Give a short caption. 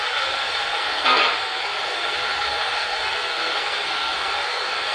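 A handheld spirit box sweeping through radio stations: a steady static hiss broken a few times by short snippets of broadcast voice or sound.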